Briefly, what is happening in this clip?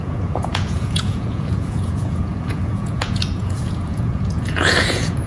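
Close-up mouth sounds of a person chewing and biting braised pork meatball.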